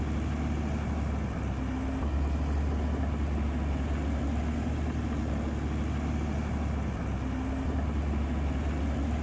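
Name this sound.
diesel engine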